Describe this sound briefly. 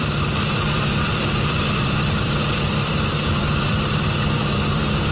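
Steady drone of an aircraft's engines heard inside the cabin, with a constant rush of air noise over it.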